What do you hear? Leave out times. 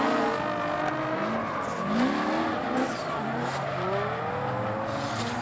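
Several drift cars sliding in tandem, their engines revving hard with the pitch rising and falling again and again as they go, mixed with tyre squeal.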